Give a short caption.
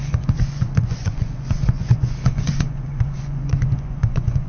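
Computer keyboard being typed on.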